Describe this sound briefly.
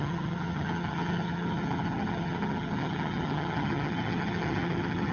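Kubota DC70 rice combine harvester at work: its diesel engine and threshing machinery run with a loud, steady drone.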